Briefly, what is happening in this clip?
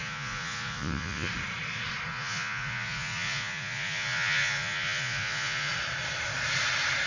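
Cessna Citation Bravo's twin Pratt & Whitney Canada PW530A turbofans running at taxi power.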